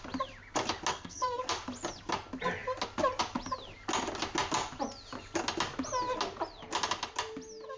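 Record scratching on a DJ turntable and mixer: a choppy run of quick back-and-forth scratches, many sharp cuts and sweeping pitch glides, mostly falling. It stops abruptly near the end.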